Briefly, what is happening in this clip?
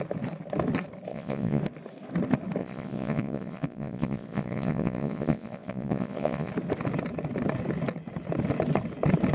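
Mountain bike rolling down a rooty dirt singletrack: steady tyre noise with a dense, continuous clatter of knocks and rattles from the bike over roots and stones, picked up by a camera mounted on the bike.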